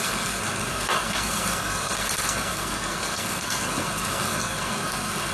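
Food sizzling steadily as it fries in a small frying pan on an electric ceramic hob. One sharp clack comes about a second in, and a lighter tap near the end.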